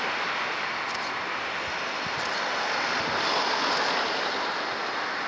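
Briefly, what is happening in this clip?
Road traffic driving past.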